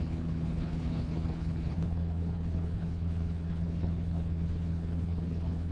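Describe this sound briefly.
Light aircraft's piston engine and propeller running steadily in cruise, a loud drone heard from inside the cabin. Its tone shifts slightly a few times.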